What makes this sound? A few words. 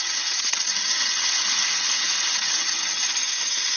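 MIG welder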